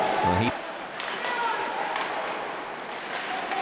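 Ice hockey game sound in a rink during live play: a steady low hiss of arena noise with a few faint clacks.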